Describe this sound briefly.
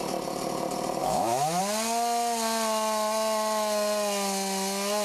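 Small two-stroke petrol chainsaw cutting into a tree trunk at full throttle. The engine repeatedly drops toward idle and revs back up.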